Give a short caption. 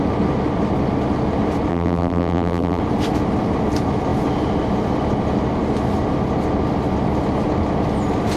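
Caterpillar C9 ACERT diesel engine of a 2004 Neoplan AN459 articulated bus running steadily, heard from the rear of the passenger cabin.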